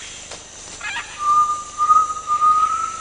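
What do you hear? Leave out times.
Rainforest ambience with a steady high insect drone.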